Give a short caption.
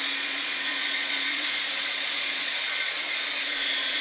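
Electric machine polisher running on car-style paint with polishing compound: a steady motor hum and pad hiss, the pitch dipping slightly now and then as the pad is pressed.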